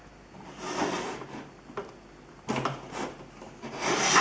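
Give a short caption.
Hands working a plastic Play-Doh toy set and its dough on a table. A few sharp clicks.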